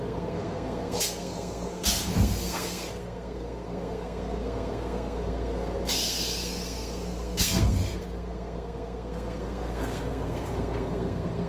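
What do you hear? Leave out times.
Steady rumble of a Metro-North M7 commuter railcar running, heard inside its small restroom.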